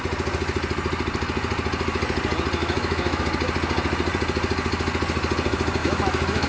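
Petrol engine of a Hyundai single-drum baby roller (plate compactor-type walk-behind roller) running steadily, with a low hum and an even, rapid pulsing chug, a little louder near the end.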